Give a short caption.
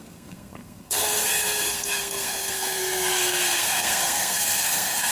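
Water poured from a plastic bottle into a small metal camp pot.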